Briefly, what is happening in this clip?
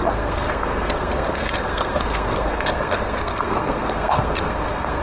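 Close-up eating sounds: chewing and biting on mouthfuls of rice and chicken curry eaten by hand, with scattered sharp clicks and crunches.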